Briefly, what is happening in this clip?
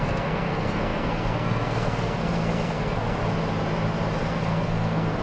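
Snowplough truck's diesel engine running steadily under load, heard from inside the cab while the front plough pushes through snow.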